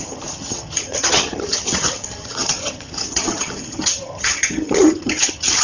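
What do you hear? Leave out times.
Clear plastic album sleeves rustling and crinkling as the pages are handled and pressed flat: a faint, irregular series of short crackles.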